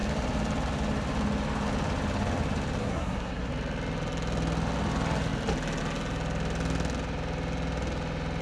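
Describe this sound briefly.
Skid-steer loader's diesel engine running steadily under load, driving a homemade stump grinder disc that is cutting into a stump and throwing wood chips, heard from inside the cab.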